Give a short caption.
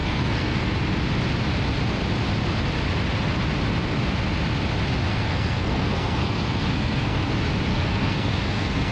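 BRM Citius ultralight's engine and propeller running steadily in flight, under a heavy, even rush of wind over the microphone.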